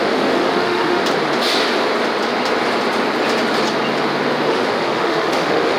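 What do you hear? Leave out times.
A city transit bus heard from inside the cabin while under way: a steady engine and drivetrain drone over road noise, the engine note rising and falling gently.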